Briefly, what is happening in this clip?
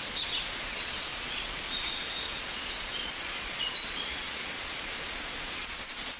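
Many small birds chirping and trilling over a steady background hiss: short high calls and quick rattling trills, scattered and overlapping throughout.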